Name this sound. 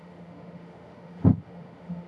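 knock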